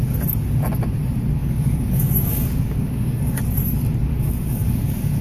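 A steady low background rumble, with a few faint clicks as cardboard cat-toy packages are handled on pegboard hooks.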